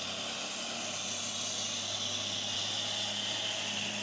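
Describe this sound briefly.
Heavy diesel truck engine labouring at low revs under load up a steep grade.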